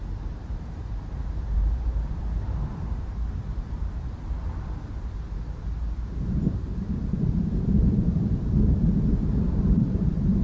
Distant rumbles
Active storm in distance, lots of low rumbles
Olympus LS-12, internal capsules
distant, nature, rumble, storm, summer, thunder, weather